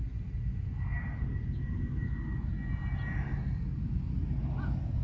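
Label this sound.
RC plane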